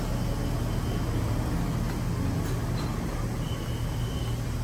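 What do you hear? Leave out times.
Steady low rumble of a diesel train idling at the platform.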